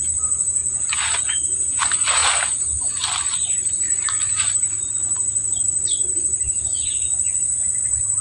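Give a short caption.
Tropical swamp-forest ambience: a steady high-pitched drone of insects runs throughout.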